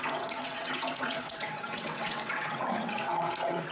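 Water running steadily from a tap.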